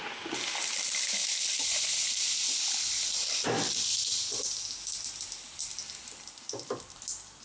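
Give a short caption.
John Heine 182a fly press ram crushing a full can of carbonated drink.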